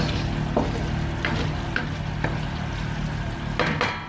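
A spatula scraping and stirring browned coconut curds in a metal pan of frying coconut oil, with a steady sizzle and scrapes about twice a second. This is coconut milk cooked down until the oil has separated and the curds have browned.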